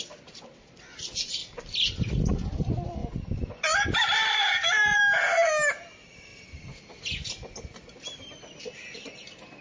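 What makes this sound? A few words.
rooster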